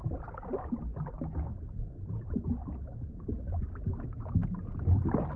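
Muffled underwater water noise: low gurgling and sloshing with many small scattered pops.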